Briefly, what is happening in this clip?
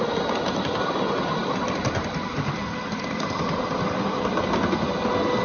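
Ride-on miniature railway electric locomotive running along the track.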